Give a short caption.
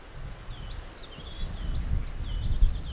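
Several small songbirds singing.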